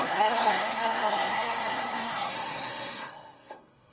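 Colchester Bantam metal lathe running with its four-jaw chuck spinning, then switched off about two and a half seconds in: the steady machine noise fades and its pitch sinks slightly as the spindle winds down to a stop.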